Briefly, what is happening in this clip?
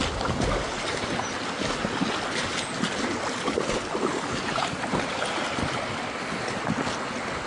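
Shallow stream running over rocks, with splashes from wading and from a cast net being thrown into the water and dragged back. Wind gusts hit the microphone now and then.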